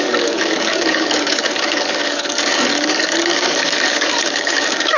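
Wire whisk beating a thick egg-yolk custard in a stainless steel pot, its wires clicking rapidly and steadily against the sides of the pot.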